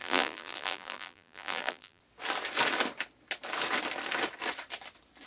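Clear plastic poly bag around a new garment crinkling as it is handled, in several short irregular bouts.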